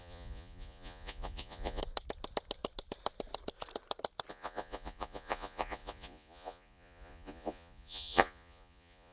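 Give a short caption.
Massage strikes with the hands on a seated man's head and shoulders.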